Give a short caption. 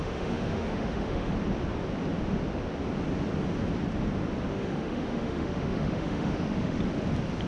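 Strong wind blowing steadily, with heavy low buffeting of wind on the microphone.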